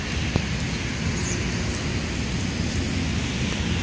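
Wind buffeting the microphone: a steady rumbling hiss, with one sharp click about half a second in.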